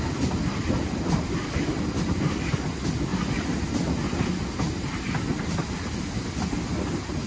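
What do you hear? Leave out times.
Steam locomotive GWR Large Prairie 4144 standing with a steady hiss of steam.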